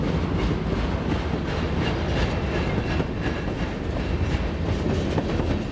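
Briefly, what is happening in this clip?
Freight cars rolling past close by, their wheels clacking over the rail joints.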